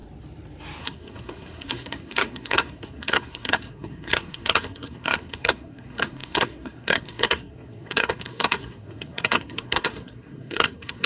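Toyota Camry Hybrid's front center armrest clicking and creaking as it is leaned on: sharp plastic clicks about two to three a second, uneven, starting about half a second in, over a steady low hum. The owner traces it to the armrest's top pad and blames loose plastic parts that wobble and rattle.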